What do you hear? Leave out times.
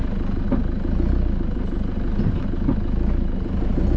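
Nissan Patrol Y61 4x4's engine running steadily while driving slowly off-road. Branches brush and scrape along the bodywork a few times.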